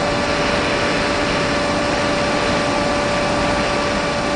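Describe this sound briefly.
Radio-controlled plane's motor and propeller running at steady throttle, heard from the onboard camera as a constant whine over a heavy rush of wind noise.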